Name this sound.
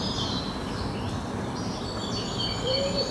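birds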